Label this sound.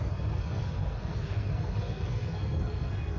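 freight train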